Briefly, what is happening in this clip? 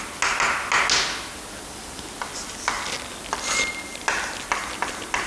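Chalk writing on a chalkboard: irregular quick taps and short scratches as letters and symbols are written.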